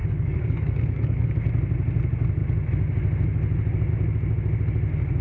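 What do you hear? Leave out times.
1991 Harley-Davidson Electra Glide sidecar rig's Evolution V-twin running under way, exhaust through a fish-tail silencer.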